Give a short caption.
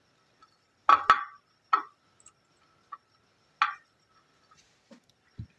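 Scattered small clicks and scrapes of hands handling wires and a plastic terminal connector on a ceiling fan's metal top plate.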